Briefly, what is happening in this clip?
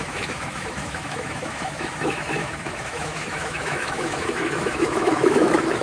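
Two toilet flushes.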